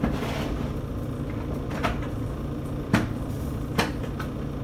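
Hard plastic pistol case being slid and handled on a tabletop: a soft scrape in the first second, then three sharp plastic clicks and knocks about a second apart.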